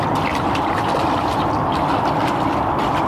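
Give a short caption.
Small splashes and drips of water as a perch is netted and lifted in a landing net at the canal edge, over a steady background noise.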